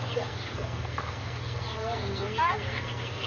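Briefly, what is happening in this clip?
A horse neighing.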